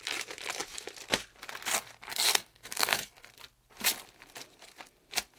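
Clear plastic bag crinkling as hands handle it: irregular rustles with several louder crinkles scattered through.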